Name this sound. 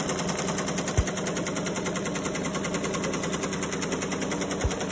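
embroidery machine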